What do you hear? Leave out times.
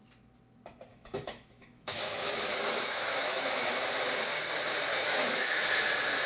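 Clicks and knocks as the cup is fitted onto a single-serve bullet-style blender.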